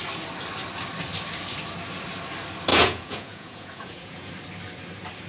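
Kitchen tap running water into a drinking glass over a stainless steel sink, with a single sharp knock about two and a half seconds in, after which the water noise falls away.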